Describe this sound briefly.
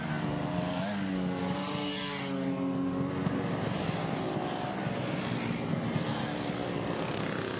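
A column of two-stroke Vespa and Lambretta scooters riding past one after another, many small engines running at once.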